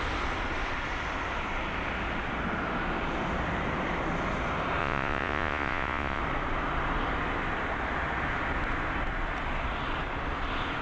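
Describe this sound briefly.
Airbus Beluga A300-600ST's two General Electric CF6-80C2 turbofan engines running at taxi power as the aircraft moves slowly on the airfield.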